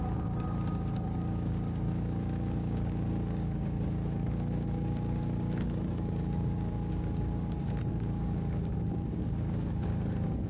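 Can-Am ATV engine running steadily at an even pitch, with a strong low rumble and a couple of faint sharp clicks in the middle.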